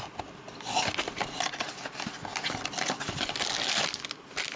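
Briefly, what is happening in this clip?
A black foil blind bag being handled, crinkled and torn open, with dense, irregular crackling and rustling throughout.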